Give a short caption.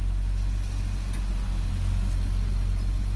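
Bus engine and road rumble heard from inside the moving bus: a steady low drone.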